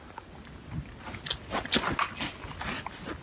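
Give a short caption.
Light handling noise.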